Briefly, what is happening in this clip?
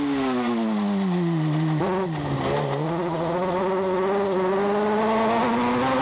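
Super buggy's engine heard from on board, loud throughout.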